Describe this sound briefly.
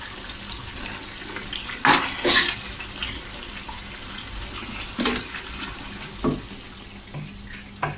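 A metal spoon scraping and knocking against a karahi as mutton chops in gravy are served from it onto a plate: a handful of short, uneven scrapes and clinks.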